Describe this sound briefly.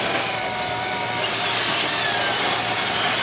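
Two drills, a Hilti SF10W cordless drill driver and a corded half-inch drill, running under load with 1-inch spade bits boring through stacked 3/4-inch plywood form sheets. Their motor whines sag and recover in pitch as the bits bite into the wood.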